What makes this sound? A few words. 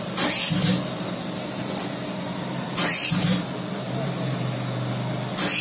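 spray machine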